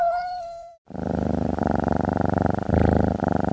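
Domestic cat purring: a steady, finely pulsing purr that starts about half a second in, with a few brief breaks. Before it comes a short tone that falls in pitch and then holds.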